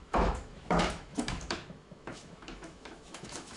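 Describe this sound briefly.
Footsteps on a hard kitchen floor.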